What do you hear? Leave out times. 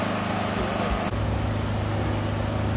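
A motor engine idling, a steady low hum.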